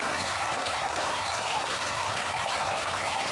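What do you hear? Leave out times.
Water trickling and splashing steadily as it circulates through a running nano reef aquarium and its filtration.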